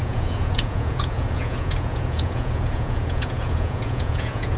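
Steady low hum and hiss of a trail camera's recording, with irregular faint ticks and clicks scattered through it as a raccoon moves about in front of the camera.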